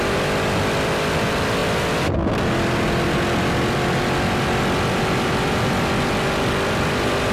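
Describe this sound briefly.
Car exhaust at a steady idle.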